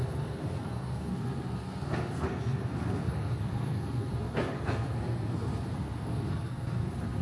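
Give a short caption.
Mail Rail ride train running steadily on its narrow-gauge underground track: a continuous low rumble of wheels on rail, with a few sharp clicks scattered through it.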